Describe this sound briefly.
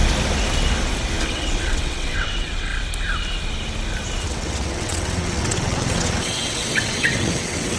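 Forest ambience.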